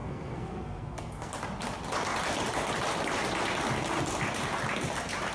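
Audience applauding: a few scattered claps at first, swelling into full applause about two seconds in and thinning out near the end.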